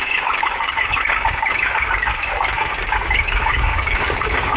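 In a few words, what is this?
engine sound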